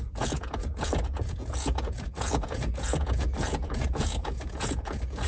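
Hand ratchet clicking in a steady run, about three to four clicks a second, as a bolt is run in.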